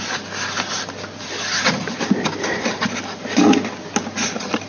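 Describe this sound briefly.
Stiff paper pages of a handmade book being turned by hand: irregular rustling and crinkling with small taps and clicks.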